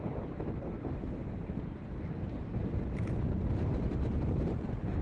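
Wind on the microphone, a low, uneven rumble that slowly grows louder, with a brief hiss near the end.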